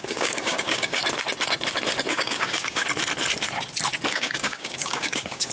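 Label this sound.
taco eating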